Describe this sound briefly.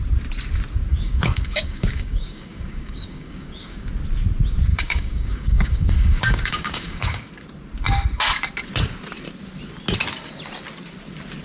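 Firewood being split with a broad blade.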